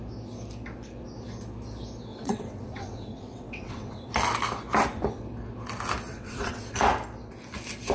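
Chef's knife slicing a green bell pepper on a wooden cutting board: irregular knocks of the blade striking the board, starting a little before halfway through, the loudest about two-thirds of the way in.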